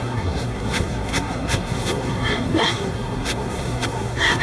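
Steady room hum with scattered small clicks, and one short squeak that rises and falls, about three seconds in.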